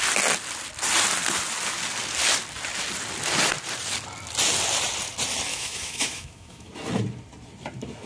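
Packaging rustling and crinkling as a boxed appliance is unwrapped and pulled free, with a few sharp snaps, the loudest near the middle. It dies down to scattered light handling sounds for the last couple of seconds.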